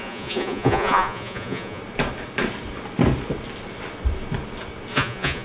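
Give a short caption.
A small cardboard product box being handled and turned over on a cloth-covered table: scattered taps, knocks and light scrapes.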